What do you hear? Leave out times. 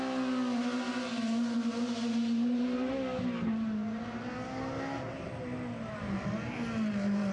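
Rally car engines at full throttle on a stage, revs rising and falling through gear changes and lifts for corners, with several deep dips where a driver backs off before accelerating again.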